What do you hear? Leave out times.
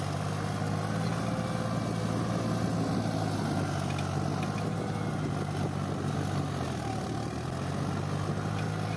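Turbocharged Fiat 480 tractor's diesel engine running under heavy load as it pulls a three-bottom plough through hard, dry ground.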